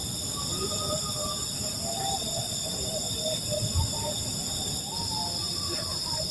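Steady, high-pitched chorus of crickets and other night insects, with a few faint wavering calls lower in pitch.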